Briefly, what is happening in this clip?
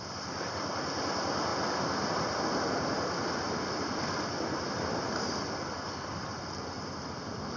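Steady rushing of surf on the shore, slowly swelling and fading, with a steady high hiss over it.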